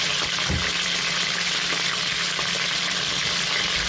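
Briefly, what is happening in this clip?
Chicken pieces frying in olive oil in an aluminium wok: a steady high sizzle, with a few sharp pops now and then.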